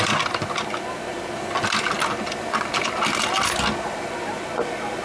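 Plastic Plarail toy train cars clicking and clattering as they are handled and fitted together at the couplers, in several short bursts of clicks.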